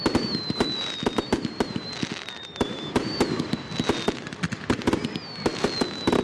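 Fireworks display: a rapid barrage of bangs and crackles from bursting aerial shells, with repeated high whistles that waver and fall slightly in pitch.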